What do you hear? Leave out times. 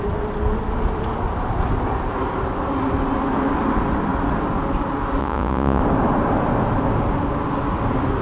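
Steady ride noise from a fat-tire e-bike under way: wind rumbling on the microphone and tyre noise.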